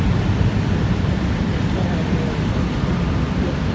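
Steady hiss of a rainy street outdoors, with faint voices in the background.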